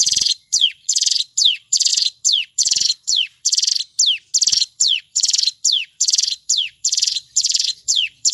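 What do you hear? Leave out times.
Male ciblek gunung (mountain prinia) singing loudly.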